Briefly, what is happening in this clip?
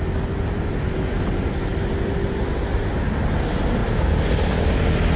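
Outdoor city traffic.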